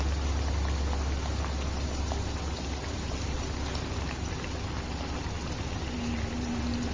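Hot oil sizzling and crackling steadily around semolina golgappa puris deep-frying and puffing up in a kadai, with a steady low hum underneath.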